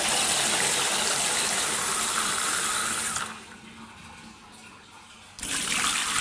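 Cold water running hard from a sink tap into a plastic measuring jug, a steady rush. It cuts off about three and a half seconds in and starts again abruptly about two seconds later.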